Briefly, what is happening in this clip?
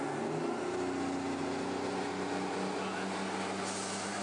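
Diesel engine of a dump truck pulling a pup trailer, working under load at low speed.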